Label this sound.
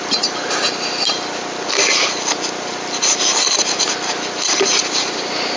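air rifle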